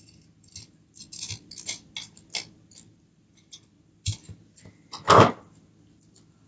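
Small scissors snipping the edge of a paper planner sticker in a run of quick, short cuts, followed about four and a half seconds in by one louder knock.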